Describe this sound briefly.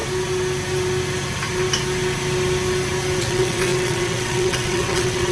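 Steady mechanical hum of a fishing boat's engine and machinery: a low drone with one held tone, plus a few faint clicks.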